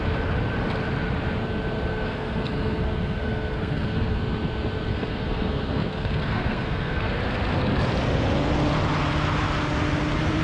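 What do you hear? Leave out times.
Multirotor drone's electric motors and propellers running with rushing wind.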